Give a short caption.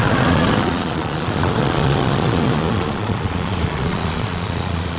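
Street traffic heard from a moving rider: steady road noise, with motor vehicles passing close by.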